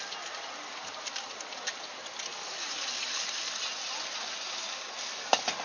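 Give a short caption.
Food frying in a wok over a gas flame with a steady sizzle. A metal ladle clanks and scrapes against the wok in repeated clusters as the cook stir-fries.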